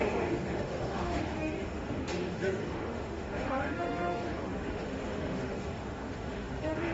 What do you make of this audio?
Soundscapes > Indoors
iPhone 6 stereo recording of Dutch walla in a busy bookshop. Cash register can be heard.